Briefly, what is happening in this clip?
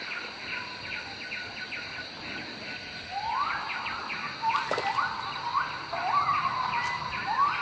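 Tropical forest soundscape: a steady high-pitched drone and fast chirring underneath.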